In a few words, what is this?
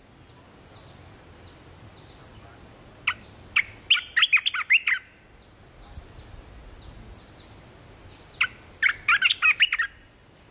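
bird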